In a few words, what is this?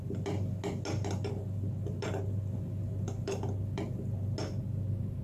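fork and bowl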